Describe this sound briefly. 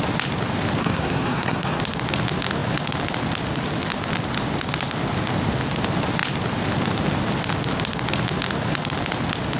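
Fireplace fire crackling quietly: irregular sharp pops and snaps over a soft steady hiss and low rumble.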